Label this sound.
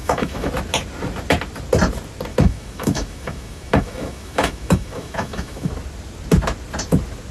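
clicks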